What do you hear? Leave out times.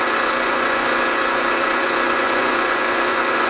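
Milling machine spindle running steadily, a small end mill spotting a hole into a metal cylinder block.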